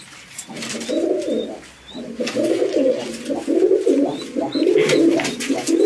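Domestic pigeon cooing in low, throaty, rolling phrases, starting about half a second in. After a short pause it goes on almost without a break.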